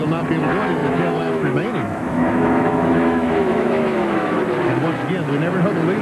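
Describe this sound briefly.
NASCAR Winston Cup stock cars' V8 engines at full throttle as a pack races past, their pitch falling as each car goes by, heard through TV broadcast track audio.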